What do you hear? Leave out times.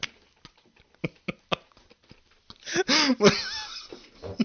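A man's stifled laughter: a run of short breathy bursts.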